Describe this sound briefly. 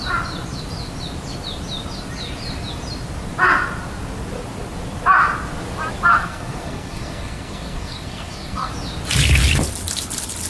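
Water spraying from a garden hose.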